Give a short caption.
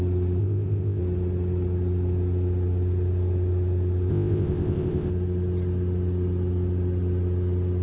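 Turboprop airliner's propellers and engines in flight, heard inside the cabin: a loud, steady low drone that holds one pitch.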